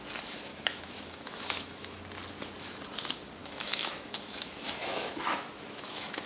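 Folded sheet of paper being handled and pressed: quiet, irregular rustling and crinkling with small taps and clicks, busiest a little past the middle.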